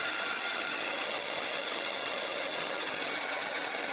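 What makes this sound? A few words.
hair dryer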